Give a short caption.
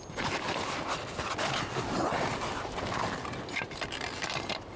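Close-up rustling of a backpack and fabric pouch, with sharp clicks and light metal clinks as a folding metal tool is taken out and handled.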